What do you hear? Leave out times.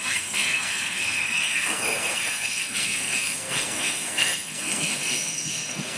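Empty intermodal well cars of a freight train rolling past, with brake shoes and steel wheel flanges squealing against the rails in several high tones that come and go and shift in pitch, over the rolling noise of the wheels. The squeal comes from the train braking for a 20 mph curve ahead.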